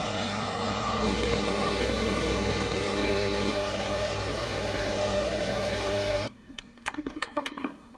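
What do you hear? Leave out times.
Ice cubes clinking into a glass jar.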